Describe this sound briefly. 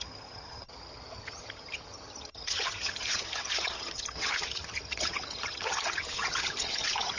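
Hands rubbing and swishing chili peppers in water in a bamboo basket.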